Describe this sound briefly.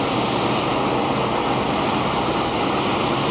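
Steady, even rushing noise of airport ambience at an airliner apron, with no distinct events.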